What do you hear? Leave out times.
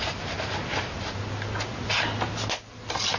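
Sheet of paper rubbed and shifted on a tabletop and paper trimmer.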